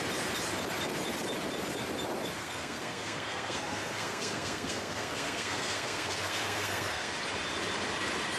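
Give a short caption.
Double-stack container freight cars rolling past: a loud, steady rumble of steel wheels on rail with high-pitched wheel squeal and rapid clicking of wheels over the track.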